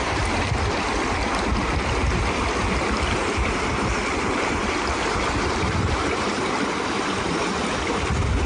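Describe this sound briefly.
Shallow stream running steadily over rocks, with a few low rumbles.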